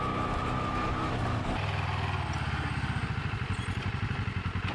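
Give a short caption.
Kubota Sidekick utility vehicle's engine running steadily as it drives, first heard from on board.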